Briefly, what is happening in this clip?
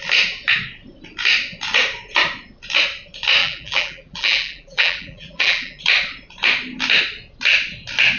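Knife chopping on a cutting board.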